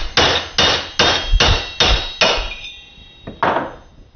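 Hammer striking a 30 mm steel hub-nut socket to drive the old, failed bearing out of a GE washing machine transmission brake assembly housing, with a metallic ring after each blow. About seven evenly paced blows, a little over two a second, then they stop; a single knock follows about a second later, and a light clink near the end.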